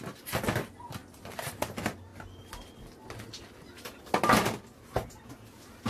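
Thin aluminium baking trays knocking and clattering against each other and against a metal worktop as one tray is laid over another and the pair is turned over. About half a dozen separate knocks, the loudest a little under four and a half seconds in.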